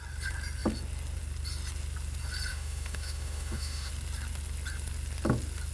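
Diced onion, garlic and dried herbs sizzling in oil in a skillet with a steady hiss, while a utensil stirs them around the pan, with a few faint scrapes.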